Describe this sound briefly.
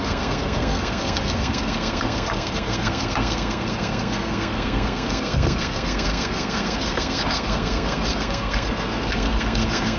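Hand brush scrubbing back and forth on the suspension strut where the anti-roll bar link mounts, cleaning off dirt.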